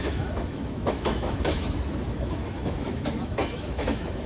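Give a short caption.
Passenger train coach wheels running over rail joints and points with an uneven clickety-clack over a steady rumble, as the express runs into the station.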